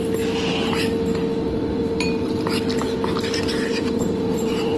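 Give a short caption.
Metal spoon stirring and scraping batter in a ceramic bowl, with scattered light clinks of the spoon against the bowl. A steady hum runs underneath.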